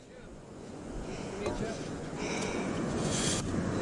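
Ocean surf breaking and washing up the beach, a steady rushing that swells in several surges, with wind buffeting the microphone.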